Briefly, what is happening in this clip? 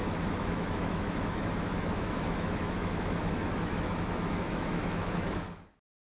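Steady, loud machinery noise of a plant hall with horizontal vacuum belt filters running: an even rushing din over a low steady hum.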